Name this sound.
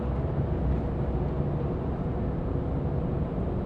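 engine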